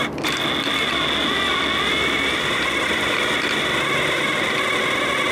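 Cordless drill/driver running steadily with a high whine, driving a screw into a boat's fiberglass hull to fasten a transducer flush mount.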